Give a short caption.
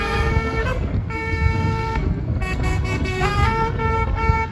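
A bus's basuri telolet horn with roof-mounted trumpets, playing a tune in loud, held notes that step up and down, over the low noise of the bus running.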